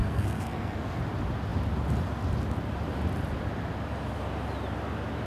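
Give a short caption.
Strong wind buffeting the microphone.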